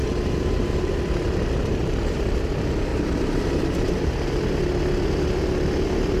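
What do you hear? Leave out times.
Go-kart engine heard from the driver's seat while lapping, running steadily under a heavy low rumble.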